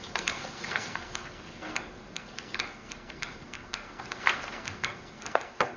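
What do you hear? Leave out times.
Irregular clicks, taps and light clatter of small objects handled on classroom tables, in a small, lively room.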